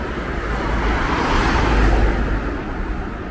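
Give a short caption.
Road traffic: two cars pass one after the other, each a rising and falling rush of tyre and engine noise.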